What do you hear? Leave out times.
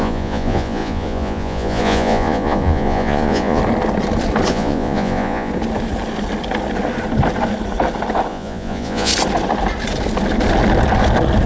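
Mountain bike riding fast down loose, rocky dirt singletrack: tyres crunching over dirt and stones, the bike rattling with occasional sharp knocks, and wind rushing on the microphone.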